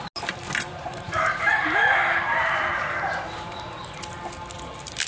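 A rooster crowing once, a harsh call of about two seconds starting about a second in. A few sharp clicks come near the end.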